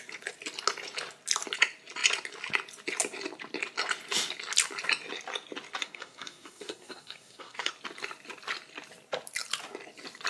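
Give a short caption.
Close-up eating of spicy instant ramen.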